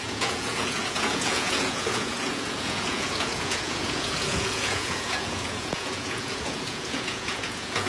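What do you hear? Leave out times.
Steady rain falling on pavement and a roof, an even hiss with scattered sharp ticks of drops.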